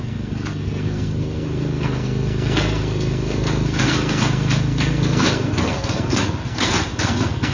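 A motor engine running steadily and growing slightly louder. In the second half come a run of sharp clicks and rattles.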